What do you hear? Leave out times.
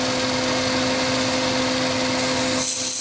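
Clicks and knocks of a tool being set in a lathe's quick-change toolpost.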